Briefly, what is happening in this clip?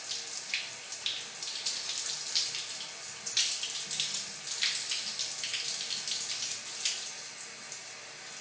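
Shower water running, a steady hiss with irregular splashes.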